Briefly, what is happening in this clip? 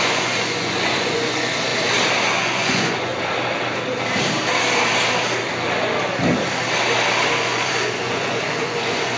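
Wood lathe running with a copying attachment's cutter working a spinning pine baluster blank: a dense, steady cutting hiss over the motor, swelling and easing as the cutter moves along the wood.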